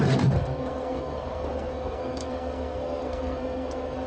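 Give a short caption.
Stick (arc) welding on steel.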